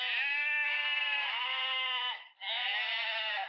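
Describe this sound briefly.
Goats bleating over and over, one quavering cry right after another, loud and almost without pause, broken several times by sudden short silences.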